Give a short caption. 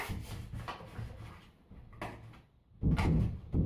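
A plastic card scraping in the gap between a door and its frame as it is worked down toward the latch, in a series of irregular scraping strokes.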